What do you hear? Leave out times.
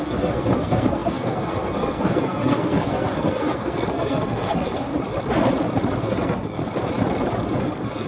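Steady rush of wind buffeting the microphone of an action camera on a bicycle riding at about 20 mph, mixed with the bike's tyre and drivetrain noise.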